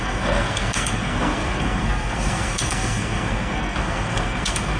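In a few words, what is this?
slot machine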